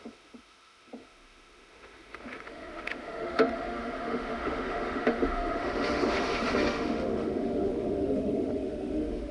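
Air rushing past the microphone as the Terror-Dactyl swing ride sweeps through the canyon. It builds from near quiet about one and a half seconds in, is strongest in the middle of the swing, and eases toward the end, with scattered clicks and rattles throughout.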